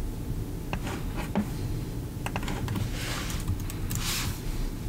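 A few scattered clicks from a computer mouse and keyboard over a low steady hum, the sharpest about one and a half seconds in and near the end, with a soft hiss a little after the middle.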